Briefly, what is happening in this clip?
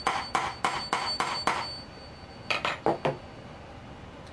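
Small hammer tapping a metal axle-driver tool to drive the last axle of a pinewood derby car into its wooden body.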